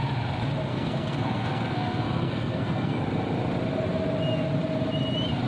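Motorcycle engine of a passenger tricycle running steadily under way, heard from inside the sidecar, with surrounding street traffic.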